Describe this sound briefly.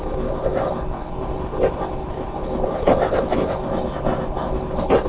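A parked bus's idling engine rumbling steadily under indistinct chatter of passengers, recorded loud and distorted, with a few sharp knocks scattered through.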